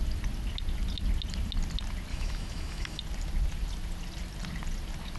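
Radiation Alert Inspector Geiger counter chirping irregularly, one short high chirp for each detected count, roughly two a second, over a steady low rumble.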